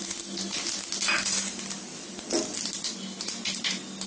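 Tadka of cumin seeds, asafoetida and red chilli powder sizzling and crackling in hot oil in a small pan, with the spices being stirred through the oil.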